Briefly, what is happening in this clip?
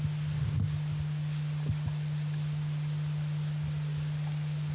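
A steady low hum throughout.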